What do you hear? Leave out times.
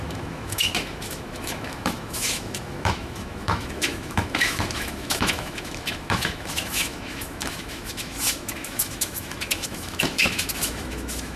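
Basketball bouncing on a concrete court with sneakers scuffing, heard as a string of irregular sharp knocks.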